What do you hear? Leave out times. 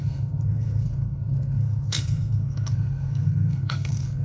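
Metal jewellery (chains, bracelets and small pieces) clinking and jangling in a string of short irregular clicks as it is picked up and sorted by hand on a counter. There are a few longer rustling or scraping stretches, over a steady low hum.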